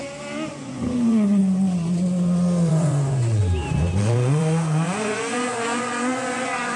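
Historic rally car engine revving hard as the car passes close at speed. Its note falls steadily, dips lowest as the car goes by about three and a half seconds in, then climbs again as it accelerates away.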